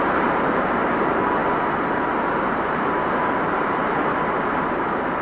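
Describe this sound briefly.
Avro Canada Avrocar VZ-9 hovering in ground effect, its jet-driven central fan giving a steady rushing noise with a faint thin whine through it, on an old film soundtrack.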